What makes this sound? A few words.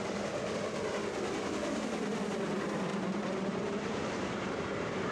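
steam train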